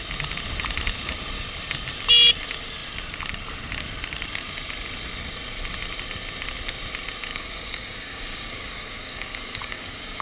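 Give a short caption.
Dirt bike riding downhill, heard from a chest-mounted camera: a steady mix of engine, wind and road noise.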